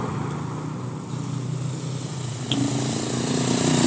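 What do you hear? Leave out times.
Road traffic passing close by: several vehicles go by one after another, each swelling and fading.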